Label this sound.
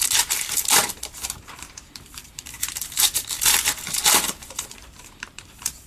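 foil wrapper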